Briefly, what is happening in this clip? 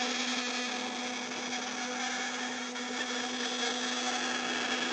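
Small electric motor running steadily with a constant hum and whir, driving a homemade PET-bottle filament maker.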